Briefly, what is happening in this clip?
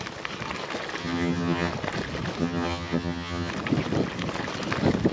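Gravel crunching steadily under movement across a loose gravel surface.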